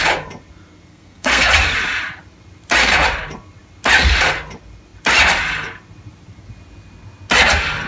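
Kymco MXU 450i ATV's electric starter cranking the engine in six short bursts of about half a second each, the engine not catching. This is the fresh oil being pushed round the engine after an oil change.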